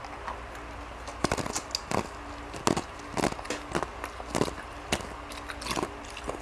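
Eating sounds close to the microphone, boiled chicken being chewed and pulled apart: a string of sharp, irregular crackles and smacks starting about one and a half seconds in, over a steady low hum.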